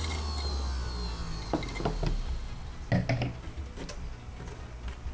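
An electric juicer's motor winding down, its whine falling in pitch and its low hum dying away about two seconds in. It is followed by a few sharp knocks and clicks.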